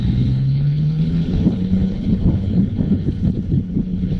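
Yamaha XSR900's 847 cc three-cylinder engine pulling under acceleration, rising in pitch for about the first second and a half and then holding steadier. Wind buffets the microphone throughout.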